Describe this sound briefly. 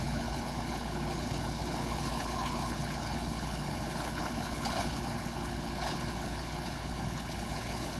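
Hindustan 60 tractor's diesel engine running steadily under load as it pulls a tractor-driven rotary implement through dry crop stubble.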